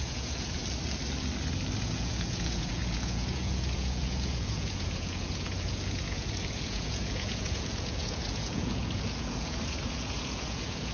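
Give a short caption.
Park fountain splashing into its basin, a steady rush of falling water, with city traffic rumbling past.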